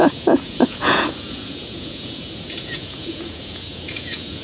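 A few short voiced syllables in the first second, then faint steady outdoor hiss with a couple of weak chirps.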